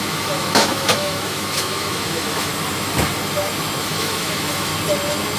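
A cardboard phone box and papers being handled on a desk. There is a sharp knock about half a second in and a few lighter taps after it, over a steady background hiss.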